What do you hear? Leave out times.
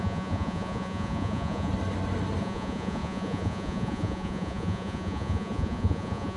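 Kubota DC-60 combine harvester's diesel engine running steadily under load while the machine cuts and threshes lodged rice: a constant low drone with the clatter of its machinery.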